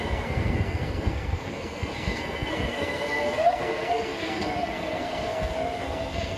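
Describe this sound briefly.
Two coupled Southeastern Class 376 electric multiple units pulling away from the platform: a steady low rumble of wheels on the rails under a high whine that rises in pitch as the train gathers speed.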